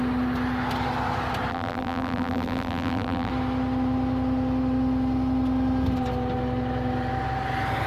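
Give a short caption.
Tow truck engine running at a steady fast idle.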